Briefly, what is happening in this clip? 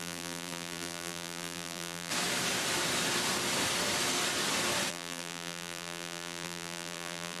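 Plastic sheet extrusion line running: loud, steady factory machinery noise with a constant hum underneath.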